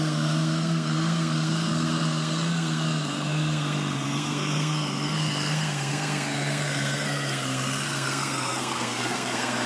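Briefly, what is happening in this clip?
International super farm pulling tractor's turbocharged diesel engine running flat out under load as it drags the pulling sled, a loud steady drone.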